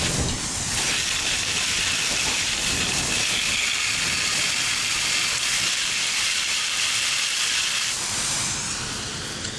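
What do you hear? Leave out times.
A jet of water sprayed onto a burning toy Hummer model and the dirt around it, putting the fire out.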